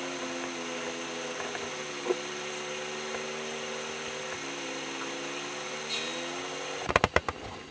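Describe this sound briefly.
An engine running steadily, its pitch wavering slowly up and down, with a couple of faint clicks.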